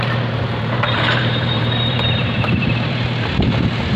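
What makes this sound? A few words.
engine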